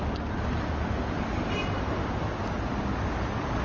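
Steady noise of road traffic, an even wash of passing cars with no single vehicle standing out.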